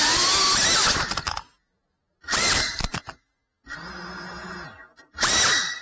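FPV racing drone's brushless motors whining at high throttle, rising in pitch, then cutting out about a second in. They come back in three short throttle bursts with silent gaps between them.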